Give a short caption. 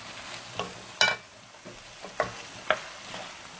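Spatula scraping and knocking against a pan while minced lamb and potato chunks are stirred, over a low frying sizzle. About five sharp scrapes come at uneven intervals.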